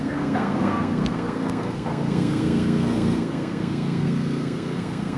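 A low, steady engine hum.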